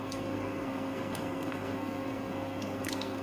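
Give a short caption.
Whole spices in heating oil in a kadhai giving off a few faint ticks and crackles over a steady background hum.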